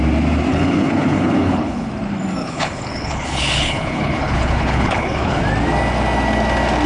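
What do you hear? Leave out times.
Automated side-loading garbage trucks dumping carts: the diesel engine revs up each cycle to drive the hydraulic arm, with a rising hydraulic whine as the arm lifts, and loud bangs as carts are slammed against the hopper to shake the trash out.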